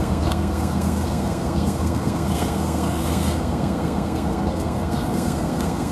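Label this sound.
cat eating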